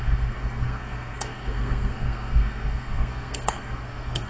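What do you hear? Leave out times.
Computer mouse button clicking: one click.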